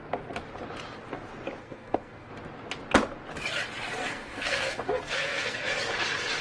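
Plastic clicks and knocks as a bottle is fitted into a home soda carbonator, with one sharp knock about three seconds in, then a soft rustle over the last few seconds.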